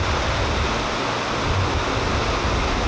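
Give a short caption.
Small sea waves breaking and washing onto a rocky sand beach: a steady rush of surf with uneven low rumbles.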